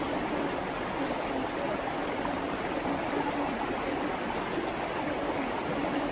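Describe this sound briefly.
A river flowing, a steady rush of running water with no change throughout.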